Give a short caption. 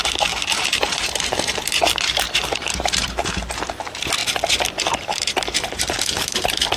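Two dogs eating dry chicken-liver kibble from wooden bowls close to a microphone: a continuous dense run of crunching and chewing, with kibble rattling against the wood as they nose through it.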